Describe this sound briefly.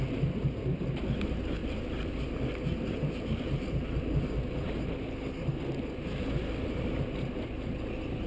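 Outboard motor of a small fishing panga running steadily, with wind buffeting the microphone.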